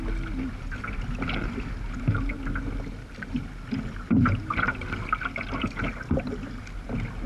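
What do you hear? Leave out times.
Sea kayak moving through choppy water, heard from its bow deck: waves splash and slap against the hull in an irregular wash, with a few sharp, louder slaps standing out.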